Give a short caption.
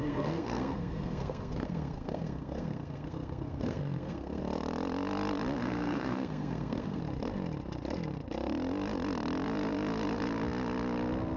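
Kawasaki KX450F's single-cylinder four-stroke engine being ridden hard, its pitch climbing again and again as the throttle is opened and falling back when it is shut.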